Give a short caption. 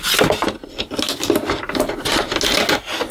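Cardboard toy box being handled and its flaps pulled open: cardboard rubbing and scraping with irregular taps and knocks.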